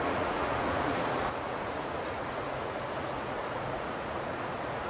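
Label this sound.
wind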